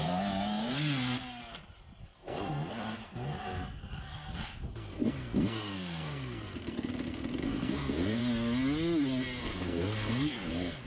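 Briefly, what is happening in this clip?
Dirt bike engine revving hard in repeated throttle bursts.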